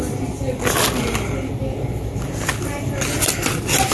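Plastic candy packaging being handled, a few light crinkles and clicks, the busiest near the end, over a steady low store hum.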